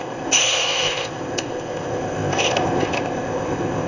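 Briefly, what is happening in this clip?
Benchtop bandsaw running steadily.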